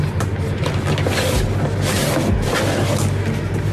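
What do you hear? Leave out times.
Cardboard box and packaging being handled as a folded padded baby play mat with its plastic hoop is taken out.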